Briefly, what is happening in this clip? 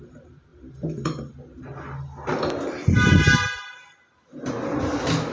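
A kitchen drawer behind a cabinet shutter is handled with a few light clicks and knocks.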